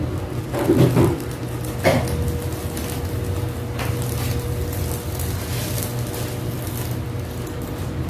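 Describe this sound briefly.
Covered frying pan of kangkong and egg simmering on a gas stove: faint bubbling and spattering crackles under a glass lid over a steady low hum.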